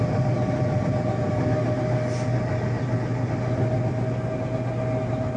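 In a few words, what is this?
electric motor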